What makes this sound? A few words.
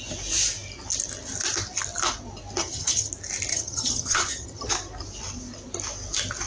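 chewing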